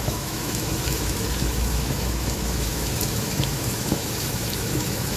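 Sliced onions frying in hot oil and ghee in a pot: a steady sizzle with a few scattered small pops.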